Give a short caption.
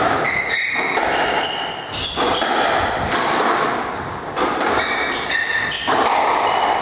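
A squash rally: the ball striking rackets and the court walls again and again at irregular intervals, echoing in the enclosed court, with short high squeaks of shoes on the wooden floor.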